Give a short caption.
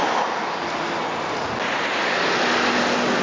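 Road traffic with heavy lorries and a van driving past close by one after another, their engine and tyre noise swelling and fading with each pass.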